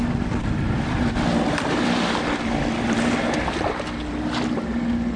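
Small skiff's outboard motor running at a steady hum, with wind and choppy water rushing past the hull and a few faint clicks.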